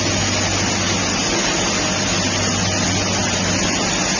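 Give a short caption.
Busellato CNC machining centre running a program: a steady mechanical hiss and hum.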